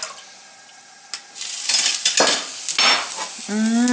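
A metal ladle and mesh strainer clink and clatter against a ceramic mug as hot tea is strained into it, with one sharp clink a little past halfway. Near the end comes a long hummed "mmm" that holds steady and then rises in pitch.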